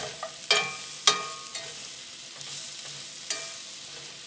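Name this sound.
frying pan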